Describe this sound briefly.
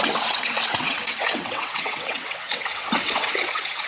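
Shallow river running steadily, with frequent small splashes as two bullmastiffs wade and nose about in the water.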